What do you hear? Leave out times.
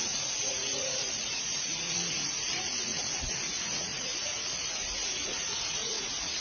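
Waterfall's falling water rushing in a steady, even hiss, heaviest in the high end.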